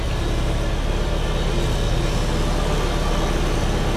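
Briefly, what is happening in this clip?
Farmall Super C's four-cylinder gasoline engine running, first underway on the road.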